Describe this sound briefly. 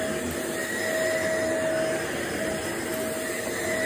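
Shark upright vacuum cleaner running on carpet.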